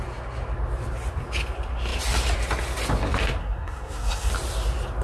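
A page of a thin paperback booklet being turned by hand: a soft papery rustle and swish, loudest about three and a half seconds in.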